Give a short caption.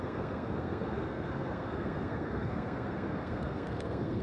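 Steady rush of ocean surf and wind buffeting the phone's microphone.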